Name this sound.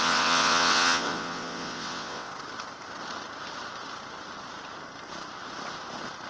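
dirt bike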